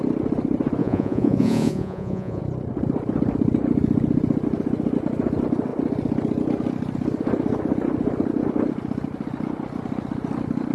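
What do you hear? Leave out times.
A vehicle's engine running while driving along a road, with road and wind noise.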